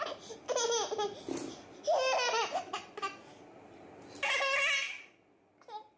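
Toddler girl laughing in three loud bursts about every second and a half, the last the loudest, then a few short, softer sounds near the end.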